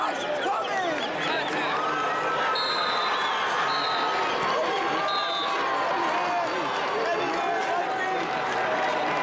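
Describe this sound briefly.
Arena crowd at a wrestling tournament: many people shouting and yelling at once in a large echoing hall, with short shrill whistle blasts now and then from referees on the mats.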